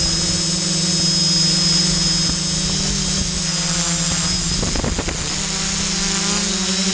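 Quadcopter's brushless motors and propellers buzzing steadily with a high whine, heard from on board. About five seconds in, the motor pitch briefly wavers with a short rush of noise.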